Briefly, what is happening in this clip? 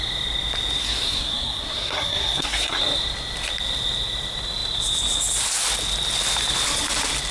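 Steady high-pitched trilling of night insects, crickets, with scattered small clicks and rustles of handling.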